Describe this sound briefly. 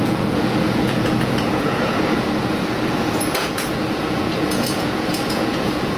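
Diesel express train running at speed, heard from the front observation seat.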